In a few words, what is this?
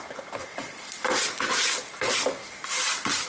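spatula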